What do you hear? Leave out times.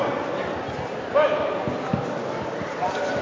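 People shouting in a large, echoing sports hall, with a few sharp thuds.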